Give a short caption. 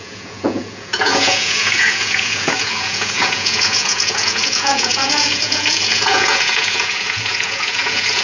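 Raw mutton pieces sizzling in hot oil with golden-brown fried onions in an aluminium pressure cooker.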